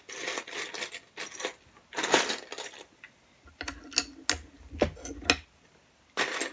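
Loose plastic LEGO bricks rattling and clattering as a hand rummages through a plastic bin of pieces, then a run of sharp separate clicks as bricks are pressed onto a plate, and another rattle of rummaging near the end.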